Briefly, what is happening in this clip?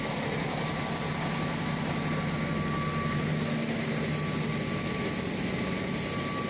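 PP woven bag and PE film washing line running: loud, steady machinery noise of motors, conveyor and water spray washing.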